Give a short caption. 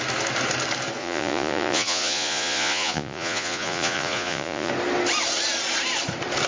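Forestry harvester's diesel engine running steadily under hydraulic load, with its harvester head repeatedly feeding stems through and cross-cutting them with its chain saw.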